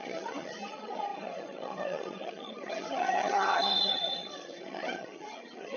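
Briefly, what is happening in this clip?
Overlapping voices of players and spectators calling and chattering around a football pitch.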